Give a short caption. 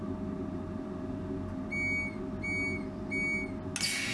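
Older Intercity coach's automatic entrance door closing.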